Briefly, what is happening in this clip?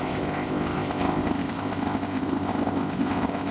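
MD 500-series light helicopter hovering close by, its turbine and rotor running steadily.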